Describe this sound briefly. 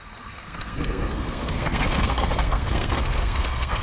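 Mountain bike descending a rocky dirt trail: tyres rolling over dirt and rock, with the chain and frame rattling in a stream of irregular clicks.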